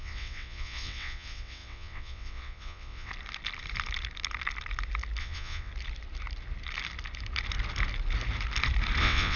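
Low wind rumble on the microphone, with faint rattling and crunching from a wire shopping cart being pushed across snow; it grows louder over the last couple of seconds.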